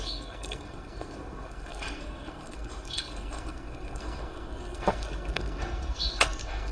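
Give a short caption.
Fingers mixing and squeezing rice on a stainless steel plate: soft squishing and scraping with scattered sharp clicks against the metal.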